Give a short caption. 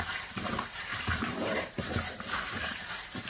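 A plastic-gloved hand squishing and turning raw chicken wings in a wet marinade in a bowl: irregular squelching and glove crinkling.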